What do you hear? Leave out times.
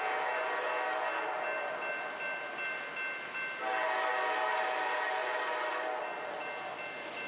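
Norfolk Southern GE Dash 9 (D9-40CW) locomotive's air horn sounding the grade-crossing signal as it approaches: two long blasts, a short one, and a final long one. After the last blast the train's rumble continues as the autorack cars pass.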